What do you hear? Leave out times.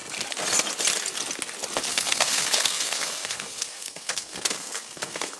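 Ice axe picks striking and chipping into waterfall ice, with many sharp hits and showers of broken ice fragments clinking and skittering down like glass.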